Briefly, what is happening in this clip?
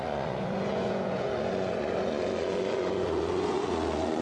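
Radial engines of two Boeing Stearman biplanes droning as they fly a display overhead, the pitch of the drone sliding up and down as they manoeuvre.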